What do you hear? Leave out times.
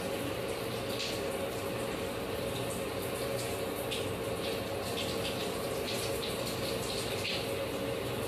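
Water running steadily from a bathtub tap, with short wet squelches and splashes as hands scrub a lathered head of hair.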